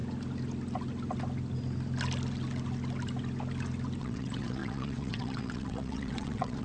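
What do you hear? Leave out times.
Bow-mounted electric trolling motor running with a steady low hum, with faint water sounds around the hull.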